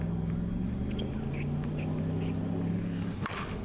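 Anarchy Fenrir slowpitch softball bat striking a pitched softball once, a single sharp crack about three and a half seconds in, over a steady low hum.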